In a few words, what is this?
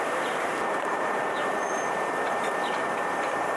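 ambient noise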